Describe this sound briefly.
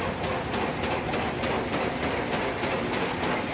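Oyang high-speed paper bag machine running at production speed: a loud, steady, fast mechanical clatter.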